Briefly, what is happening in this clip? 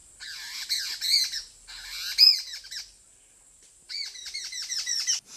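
Birds calling in the trees.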